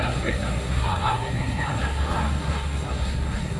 Zhongzheng St., 羅東鎮仁和里 - Walking in the traditional market
Walking in the traditional market, A lot of motorcycles, Rainy day, vendors peddling, Binaural recordings, Sony PCM D100+ Soundman OKM II